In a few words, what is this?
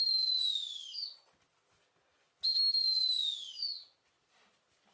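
whistle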